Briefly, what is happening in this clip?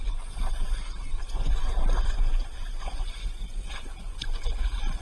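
Kayak on a river: paddle splashes and scattered knocks against the boat over a steady low rumble.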